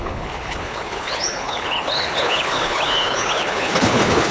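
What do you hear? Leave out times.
Shallow creek running over rocks, a steady rush of water.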